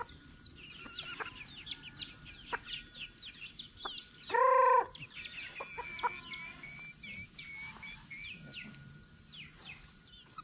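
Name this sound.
chicken call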